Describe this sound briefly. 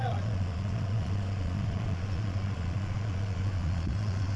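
Mobile crane's diesel engine running steadily with a low, even hum while it lifts a tank off a flatbed trailer.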